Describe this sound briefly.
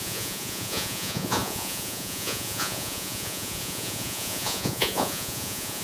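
Metal ladle stirring and knocking against an iron wok of simmering pork-and-vegetable sauce, over a steady hiss of wok burner and kitchen noise. A few sharp metal clinks stand out.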